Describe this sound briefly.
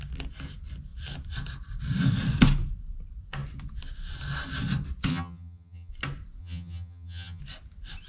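Block plane shaving a round wooden staff toward its tapered end, pass after pass.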